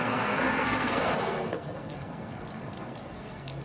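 Newspaper rustling close to the microphone for nearly two seconds, then fading to a low steady background hum.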